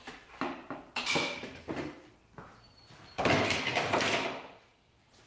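Irregular clatter and knocks of tools and parts being handled, with two longer noisy rushes about a second in and near three and a half seconds in.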